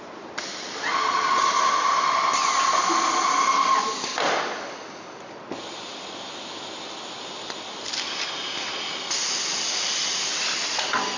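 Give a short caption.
CTP machine running.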